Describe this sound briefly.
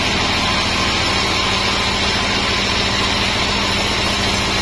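Vertical band sawmill running steadily, its blade ripping lengthwise through a large wadang log over the constant hum of the mill's drive.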